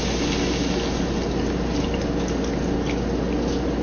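Half-and-half poured in a steady stream into a hot skillet of buttery sautéed vegetables, a continuous pouring sound with faint crackling from the pan.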